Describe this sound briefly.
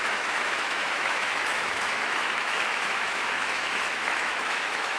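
Sustained audience applause: many people clapping steadily.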